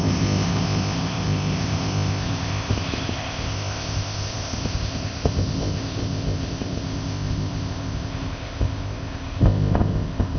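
Porsche 911 Carrera 4S (991.1) 3.8-litre flat-six idling steadily.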